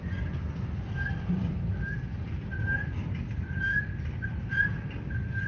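Covered hopper cars of a slow freight train rolling past, a steady low rumble of wheels on rail, with a run of short high-pitched squeaks at one pitch, about one or two a second, louder in the middle.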